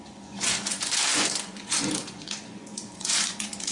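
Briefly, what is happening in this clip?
Irregular bursts of rustling and crinkling as a tabby kitten and a cat scramble over a black fabric cat tunnel.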